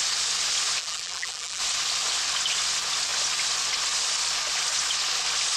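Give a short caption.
Steady rain falling: an even, continuous hiss with faint scattered drop ticks.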